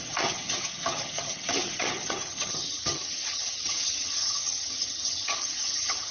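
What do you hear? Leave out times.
Wooden spatula stirring thick moong dal halwa as it fries in a nonstick pan: a steady sizzle, broken now and then by the spatula knocking and scraping against the pan.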